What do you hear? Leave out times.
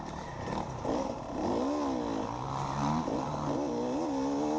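Dirt bike engine under hard riding, its pitch rising and falling over and over as the throttle opens and closes and the gears change.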